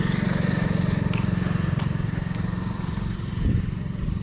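Motorcycle engine running with a rapid low thumping that grows fainter after about three seconds, with a short knock near the end.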